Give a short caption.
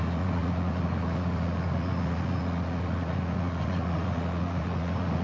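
Wirtgen W 250 road milling machine working alongside trucks, a steady heavy diesel drone over a dense rumble of machinery.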